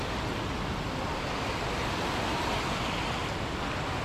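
Swollen, muddy floodwater rushing fast through a river channel: a steady, even rush of water.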